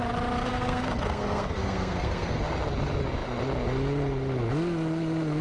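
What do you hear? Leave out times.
The Ecotec four-cylinder engine of a dirt-track midget race car at racing speed, heard on board. Its pitch climbs along each straight and drops sharply as the driver lifts for each turn, in a lap-after-lap cycle.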